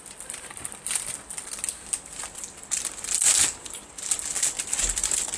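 Cardboard toy box being handled and its flap pulled open, with scattered rustling and crinkling of the packaging and one sharp, much louder noise about three seconds in.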